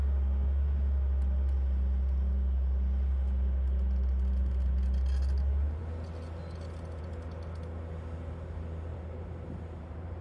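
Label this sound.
excavator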